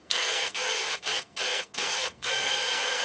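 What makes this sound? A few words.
paint sprayer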